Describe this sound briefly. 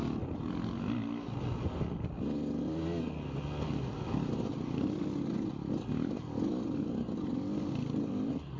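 A KTM enduro dirt bike's engine runs close by while being ridden, its pitch wavering up and down as the throttle is worked. Short knocks and clatter from the bike and the stony trail run through it.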